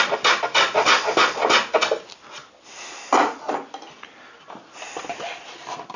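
Quick, short strokes of a small hand plane taking shavings off the end grain of a pine stool leg, about six strokes a second for two seconds, trimming a high leg so the stool stops rocking. A single knock follows about three seconds in as the tool is set down on the bench, then light handling of the stool.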